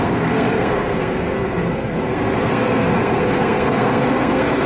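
Steady vehicle engine hum heard from inside a car's cabin, growing slightly louder toward the end.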